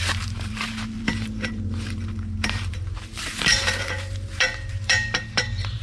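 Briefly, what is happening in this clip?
Steel T-post and an upturned T-post driver clinking and clanging against each other as the driver is latched onto the post and used to lever it out of the ground.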